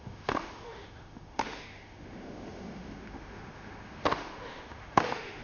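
Tennis ball struck by rackets during a rally, four sharp hits a second or more apart, with a longer gap between the second and third.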